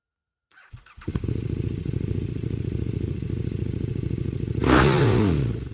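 Motorcycle engine starting about a second in and running steadily, then revved once about five seconds in: the loudest moment, with a rush of exhaust noise before the revs fall away.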